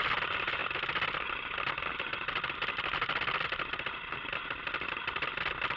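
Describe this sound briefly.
ATV engine running steadily while riding along a gravel trail. Its whine holds a constant pitch, with no revving.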